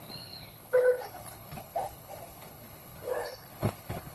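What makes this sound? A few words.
bird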